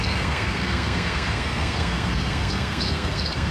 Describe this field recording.
Nauener Platz in Berlin was recently remodeled and reconstructed by urban planners and acousticians in order to improve its ambiance – with special regard to its sonic properties. One of the outcomes of this project are several “ear benches” with integrated speakers to listen to ocean surf or birdsong.